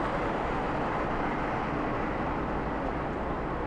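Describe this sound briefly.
City street traffic.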